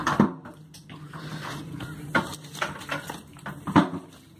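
Plastic bucket on a rope being lowered down a concrete-ringed well, knocking and scraping against the well wall several times at irregular moments.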